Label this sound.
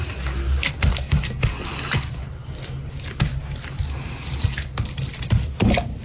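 rooster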